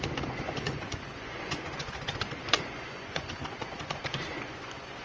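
Computer keyboard typing: faint, irregular key clicks, with one sharper click a little before three seconds in.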